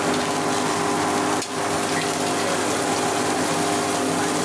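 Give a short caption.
Steaks sizzling on a hot griddle and grill: a steady hiss over a steady hum.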